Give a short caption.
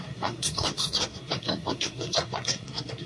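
Wet, sticky squelching and clicking as plastic-gloved hands pull apart sauce-coated octopus and seafood.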